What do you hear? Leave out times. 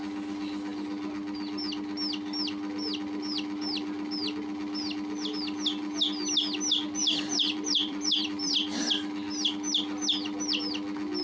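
Baby chicks peeping.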